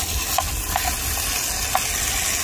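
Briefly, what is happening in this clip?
Rice balls and sliced pastrami sizzling in a camping frying pan.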